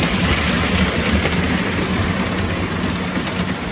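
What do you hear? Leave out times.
Lionel 671 model locomotive running on three-rail tinplate track under power, pulling a heavy string of cars on its first run after rewiring: a steady motor hum and wheel rumble.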